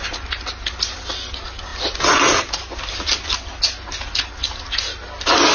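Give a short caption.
Eating noises over hot noodle soup and dumplings.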